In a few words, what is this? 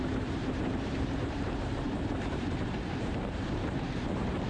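snowmobile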